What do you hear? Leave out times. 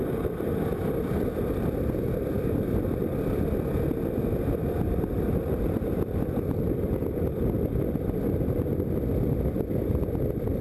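KTM motorcycle riding steadily along a gravel road: a constant, loud mix of wind rush, engine and tyre noise, with no change in pace.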